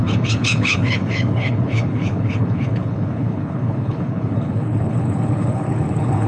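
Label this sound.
falcon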